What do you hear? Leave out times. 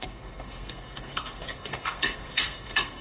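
Close-miked chewing of a mouthful of hash browns.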